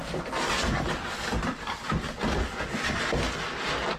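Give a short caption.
Cardboard boxes and plastic packaging being handled and packed one inside another: irregular rustling and scraping with several sharp knocks.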